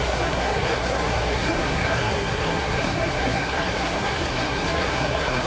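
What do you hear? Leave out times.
A truck's diesel engine idling steadily, a constant low drone with a faint steady whine over it.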